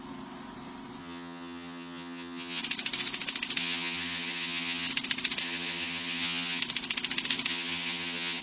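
A machine runs with a loud, fast, even rattle that starts abruptly about two and a half seconds in and cuts off suddenly near the end, over a steady low hum.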